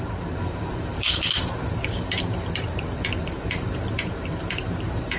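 Small pump-mist bottle of shimmer spray: one short spritz about half a second in, then the pump clicking about twice a second as it is pressed over and over with little coming out, a bottle the crafter suspects is clogged.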